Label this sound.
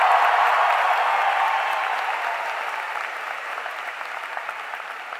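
audience applause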